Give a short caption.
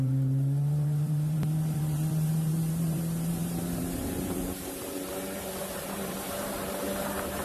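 Personal watercraft engine accelerating hard from low speed.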